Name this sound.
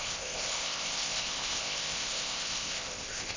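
sewing machine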